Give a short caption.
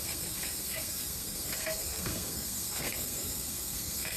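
Steady hiss of oil deep-frying in a large wok, with several sharp clinks of steel utensils and a steel bowl as fried chicken is lifted out and spiced.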